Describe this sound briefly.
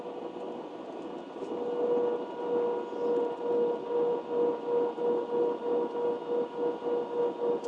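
Cabin noise of an Airbus A320-family jet airliner on final approach, flaps down: the steady drone of the jet engines and rushing air.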